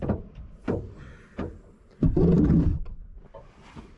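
Gear being loaded into the back of a van: a few light knocks, then about two seconds in a louder thump and scrape as a tripod is laid onto the carpeted cargo floor.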